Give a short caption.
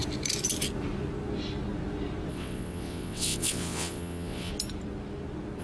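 Scattered small metallic clicks and clinks of watchmaker's tweezers and tools touching the parts of a Nomos watch movement.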